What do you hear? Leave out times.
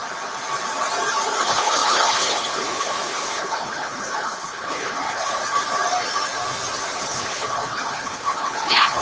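Handheld hair blow dryer running on high heat and high airflow: a steady rush of air with a faint motor whine.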